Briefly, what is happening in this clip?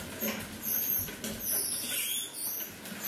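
Hard plastic wheels of a toddler's ride-on toy bike rolling over ceramic floor tiles, a continuous rolling rumble with small clicks.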